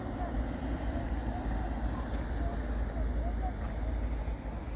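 Rolls-Royce Trent XWB turbofans of an Airbus A350-900 climbing out after takeoff, heard from the ground as a steady low rumble. Faint short chirps come and go above it.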